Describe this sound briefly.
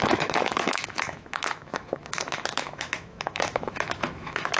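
Plastic LEGO minifigure blind bag crinkling as it is handled and squeezed between the fingertips, in irregular spells with short pauses.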